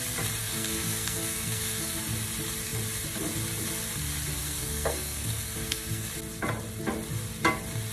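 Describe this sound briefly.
Sliced onion frying in oil in a pan, sizzling steadily as it cooks down toward translucent, stirred with a wooden spoon.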